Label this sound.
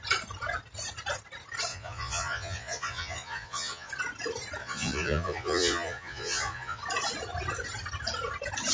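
broom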